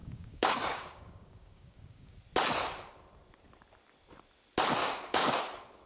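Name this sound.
gunshot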